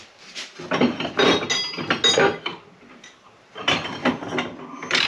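Metal bar stock and tubing clinking and knocking together as pieces are handled in a storage rack. The clinks come in clusters, some with a short metallic ring, with a brief lull about halfway through.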